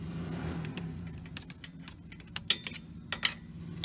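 Pliers, a screwdriver and a hose clamp clicking and scraping against metal as a vacuum hose is forced onto a tight turbo compressor-housing nipple. Several sharp clicks come in the second half, over a steady low hum.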